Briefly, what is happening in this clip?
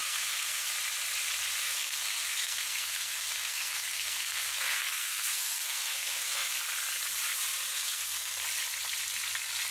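A whole seasoned fish frying in hot oil in a wok, with a steady loud sizzle that starts suddenly as the fish goes into the oil.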